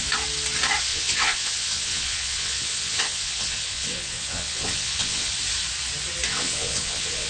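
Cubes of cow skin frying with garlic and onion in a steel wok, a steady sizzle, while a metal spatula stirs them, scraping and clinking against the pan several times.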